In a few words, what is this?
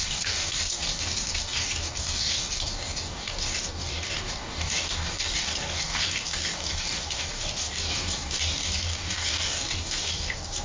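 garden hose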